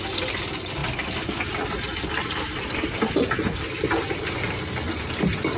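Steady hissing sizzle of chicken frying in hot oil in a covered pan, with a few small clicks and pops scattered through.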